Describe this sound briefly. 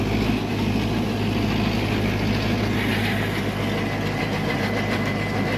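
Rakovica 60 tractor's diesel engine running steadily under load while driving a PTO rotary tiller through the soil.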